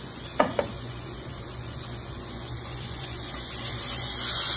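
Chopped onions frying in hot oil in a pan, a steady sizzle that grows louder near the end as ginger-garlic paste is stirred in with a spatula. A single short knock about half a second in.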